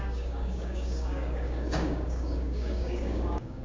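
Indistinct voices over a steady low hum that cuts off suddenly about three and a half seconds in.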